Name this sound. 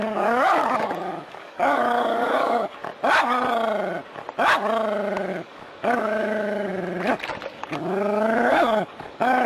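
dog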